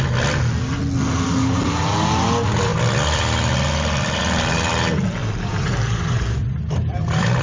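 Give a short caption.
Engine of a full-size demolition derby car heard loud inside its stripped cabin, its pitch rising and falling as the throttle is worked during the heat.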